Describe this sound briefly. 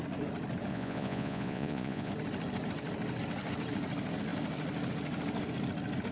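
Outboard motor of a 1989 Ranger 350V bass boat running steadily under way, with wind and water rushing past the hull.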